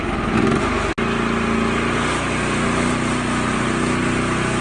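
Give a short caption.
Small engine of a mini tractor running steadily under load while the tractor and its trailer are stuck in mud.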